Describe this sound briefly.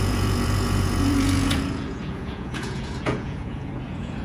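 A few light clicks and taps over a steady low hum.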